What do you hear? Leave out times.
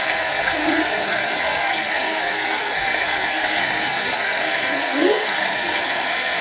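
HoMedics SoundSpa SS-2000 sound machine playing its rain setting: a steady hiss of recorded rainfall from its small built-in speaker.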